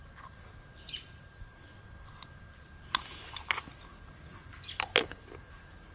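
Light clinks of tableware: a metal utensil knocking on a ceramic plate, twice about three seconds in and twice about five seconds in, each with a short ring.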